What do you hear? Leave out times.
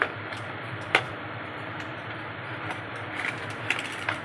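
Irregular clicks and short crackles of an earphone retail box and its plastic tray being handled and opened, over steady background noise.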